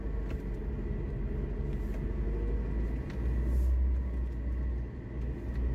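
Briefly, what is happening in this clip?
Lada Niva driving through snow, heard from inside: a steady low engine and tyre rumble, with the engine note slowly rising and falling.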